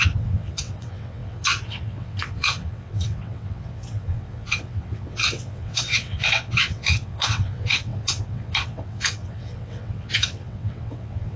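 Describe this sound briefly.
Metal chopsticks clicking against a ceramic bowl and against each other while noodles are picked up and eaten.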